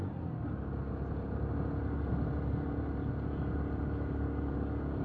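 Yamaha YBR125G motorcycle's single-cylinder engine running under way. Its note changes and gets louder about half a second in, then holds steady.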